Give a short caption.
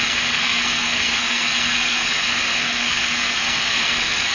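Cessna O-2A's push-pull twin piston engines droning steadily in level flight, heard through heavy wind rush on the wing-mounted camera: a steady low hum under a loud, even hiss.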